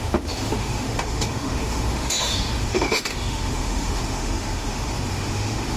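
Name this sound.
spatula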